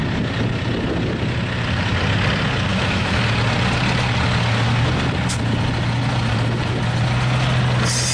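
IFA W50 fire truck's four-cylinder diesel engine running steadily at low speed as the truck moves slowly. A single click about five and a half seconds in and a brief hiss lasting about a second near the end.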